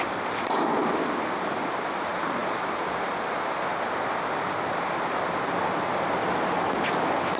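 Two tennis balls struck with a racket, about seven seconds apart, each a sharp pop with a short echo off the indoor hall, over a steady background hiss.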